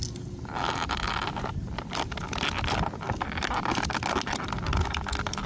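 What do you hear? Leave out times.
Clear plastic blister tray of an action-figure package crinkling and crackling as it is handled and pulled apart, with many sharp clicks and snaps.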